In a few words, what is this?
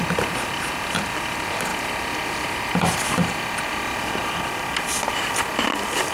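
light switch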